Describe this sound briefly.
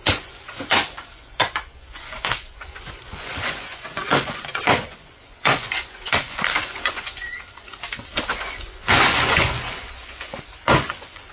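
Machete chopping at the base of a bamboo culm.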